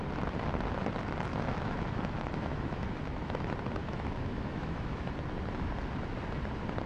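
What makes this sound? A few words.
rain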